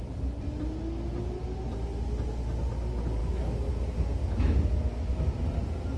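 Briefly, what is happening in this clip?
Seibu 2000 series electric train running, its traction motor and gear whine rising steadily in pitch as the train gathers speed, over a constant low rumble from the running gear on the rails.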